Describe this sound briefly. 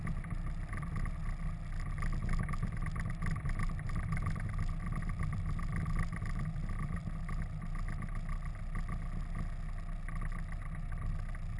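Wind rushing over the microphone of a motorcycle-mounted camera while riding, with the motorcycle's engine running underneath.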